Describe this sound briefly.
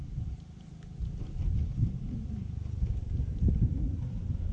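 Wind buffeting the microphone.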